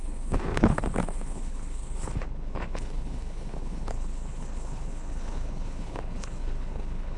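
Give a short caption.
Slow street traffic heard from inside a car cabin: a steady low rumble of engines and motorbikes, with a few short knocks and clicks.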